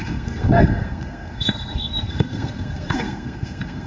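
A football struck and caught during goalkeeper drills: three sharp thuds of boot and gloves on the ball, the loudest about two and a half seconds in.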